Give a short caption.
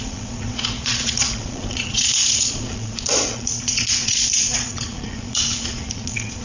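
Shells of boiled blue swimmer crabs being cracked and pulled apart by hand: a scatter of short sharp cracks and crunches.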